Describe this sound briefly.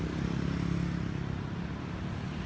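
Dense motorbike-scooter and car traffic passing, with a steady hum of small engines and tyres.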